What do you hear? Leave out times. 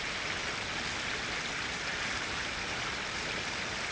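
Shallow spring-fed stream water flowing and trickling over stones and the rim of a stone spring basin, a steady rush.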